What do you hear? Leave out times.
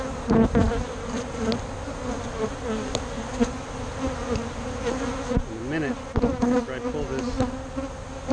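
Saskatraz honey bees buzzing around an opened hive: a steady hum, with single bees whining past in rising and falling pitch, from a colony the beekeeper finds a little agitated. A few sharp knocks of wooden frames and hive tool against the hive box are scattered through.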